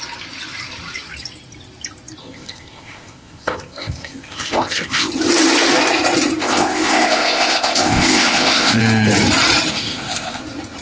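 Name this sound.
spin mop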